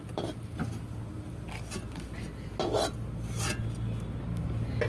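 Metal spatula scraping and knocking against an aluminium kadai as fried dried red chillies are lifted out, a few scattered clinks over a faint low hum.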